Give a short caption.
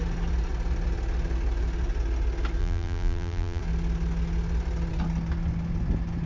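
Erkunt farm tractor's diesel engine running steadily under load, heard from inside the cab while pulling a harrow.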